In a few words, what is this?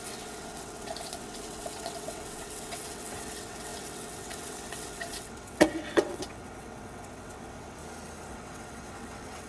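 frying pancake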